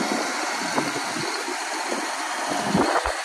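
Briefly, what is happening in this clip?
CAT 559C knuckle boom loader's diesel engine running steadily at idle.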